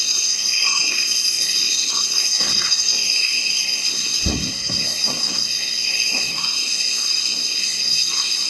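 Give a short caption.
Bornean rainforest insect chorus at night.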